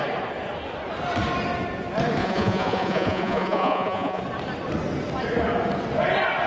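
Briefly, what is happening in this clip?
Voices of players and spectators calling and chattering through a youth basketball game in a gym, with a basketball bouncing on the hardwood floor now and then.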